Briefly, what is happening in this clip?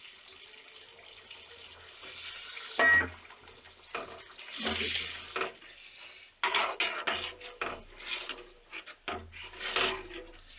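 A metal ladle stirring thin, watery spinach curry in a metal pan.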